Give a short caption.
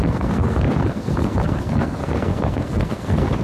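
BR Standard Class 4 2-6-4T steam tank locomotive 80097 working hard up a bank with the regulator wide open: a continuous stream of sharp exhaust beats and running noise at a steady level, with wind buffeting the microphone.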